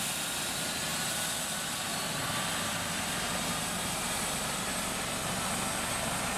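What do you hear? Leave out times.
Eurocopter EC135 helicopter running on the ground: a steady turbine whine with high thin tones over the noise of the turning main rotor and fenestron tail rotor.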